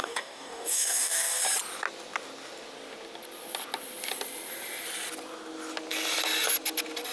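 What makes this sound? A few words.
cordless drill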